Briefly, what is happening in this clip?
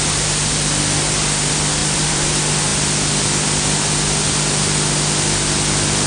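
Steady hiss with a faint low hum under it: the background noise of an old analogue video recording, with nothing else heard.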